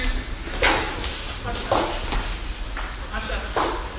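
About five scattered sharp knocks and taps spread over a few seconds.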